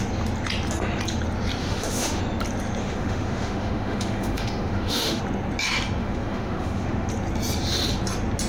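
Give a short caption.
Close-up mouth noises of a person eating.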